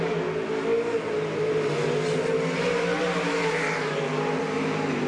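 Winged sprint car's 410-cubic-inch V8 engine running hard as the car laps the dirt oval alone on a time-trial run, its pitch wavering slightly.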